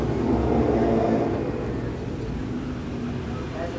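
Steady low rumble of background noise, a little louder in the first second or two, with a faint indistinct murmur.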